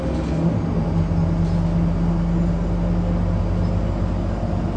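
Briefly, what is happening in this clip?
Scania DC9 nine-litre six-cylinder diesel engine of a Scania K94UB bus running under way, heard from inside the bus along with steady road noise.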